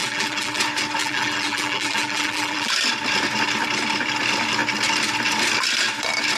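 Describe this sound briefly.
Washmatic toy washing machine running: its small electric motor hums as the drum turns, with a dense clatter of clicks as a cookie tumbles inside.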